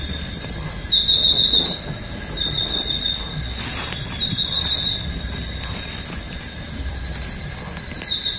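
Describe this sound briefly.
Rainforest insects droning steadily in high, even tones.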